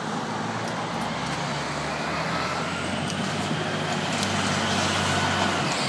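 Garbage truck's diesel engine running as the truck drives closer, a steady low drone that grows gradually louder, with a faint whine that rises in pitch.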